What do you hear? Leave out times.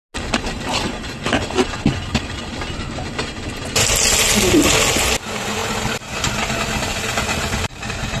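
Vada batter frying in a pan of hot oil.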